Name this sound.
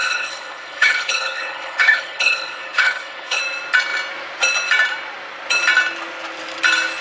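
level crossing bell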